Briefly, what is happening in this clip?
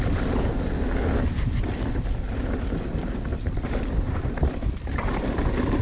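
Mountain bike riding down a dirt trail: wind buffets the camera microphone over a steady rattle and clatter of the bike on the rough ground.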